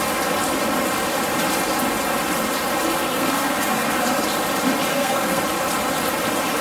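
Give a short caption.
Artificial rain from the installation falling steadily in a continuous dense patter.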